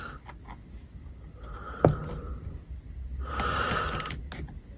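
A man breathing out twice, about four seconds apart, as he strains to work a knife blade into a tight leather sheath, with a single small click between the two breaths.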